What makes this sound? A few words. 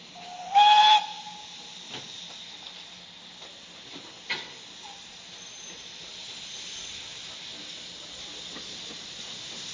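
steam locomotive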